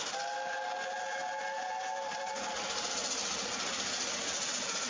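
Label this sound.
steam train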